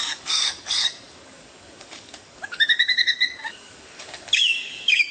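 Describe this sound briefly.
A Samyong songbird singing.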